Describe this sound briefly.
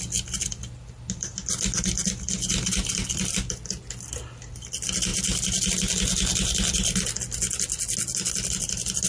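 An octa rake being worked in and out of the keyway of a Master Lock Magnum M930 five-pin padlock.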